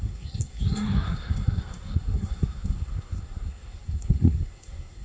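Low, uneven rumble of air buffeting the microphone, coming and going in gusts, with a few faint high bird chirps about half a second in.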